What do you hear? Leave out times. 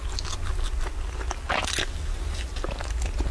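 Close-up eating sounds of crusty bread: crisp crunches and bites at irregular intervals, with chewing in between, over a steady low hum.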